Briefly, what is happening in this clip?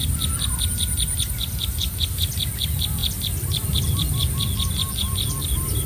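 Outdoor forest ambience.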